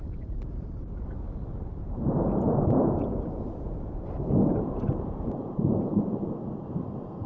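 Thunder rumbling over a steady low background: a loud roll about two and a half seconds in, then two more swells a couple of seconds apart.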